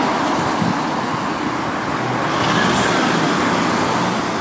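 Small 125cc motorcycle engine running at a steady pace on the move, under wind and road noise, with car traffic around it.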